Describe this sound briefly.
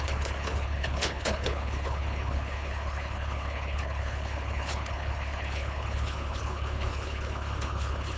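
Steady low drone of an idling engine.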